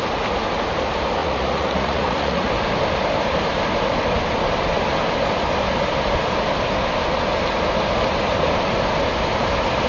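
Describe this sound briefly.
Strong wind blowing steadily, a constant rushing noise.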